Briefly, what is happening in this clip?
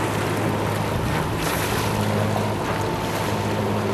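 Motor cruiser's engine running steadily as the boat moves off, a low hum over the churn of its propeller wash in the water.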